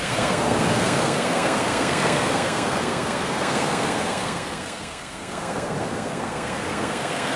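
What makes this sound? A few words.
ocean waves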